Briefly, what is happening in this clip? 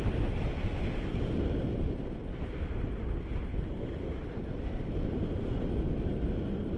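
Wind from the paraglider's airspeed buffeting the camera microphone: a loud, steady rushing rumble, heaviest in the low end.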